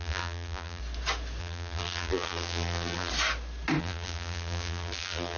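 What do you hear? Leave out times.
Steel drywall knife scraping and spreading joint compound over metal corner bead in irregular strokes.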